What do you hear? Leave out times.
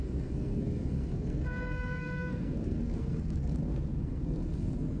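Car driving, heard from inside the cabin: a steady low engine and road rumble.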